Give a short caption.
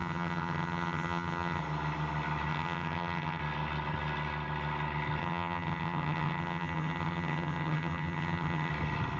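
Roll-on/roll-off ferry's diesel engines droning with a constant, steady hum under way, mixed with the rushing noise of the churning wake.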